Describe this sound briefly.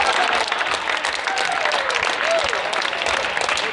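Futsal ball being kicked and bouncing on a hard sports-hall floor.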